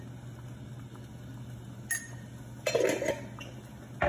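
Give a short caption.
A metal spoon and kitchen containers clinking and knocking.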